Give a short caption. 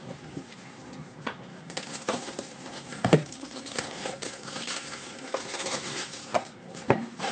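Foil trading-card pack wrappers and plastic card holders being handled, crinkling and rustling with scattered light clicks.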